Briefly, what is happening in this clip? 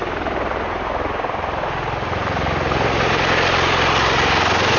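VH-60N helicopters and MV-22 Osprey tiltrotors taking off and flying over: a loud, continuous rush of rotor and turbine noise.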